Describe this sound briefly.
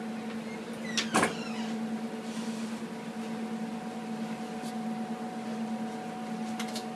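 A steady electrical hum from equipment in a small room.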